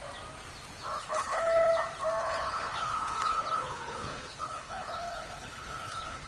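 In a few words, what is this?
rooster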